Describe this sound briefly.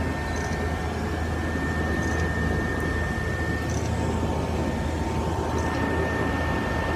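Seaplane's propeller engine running steadily, heard from inside the cabin as the plane taxis on the water: a constant low drone with a steady whine over it.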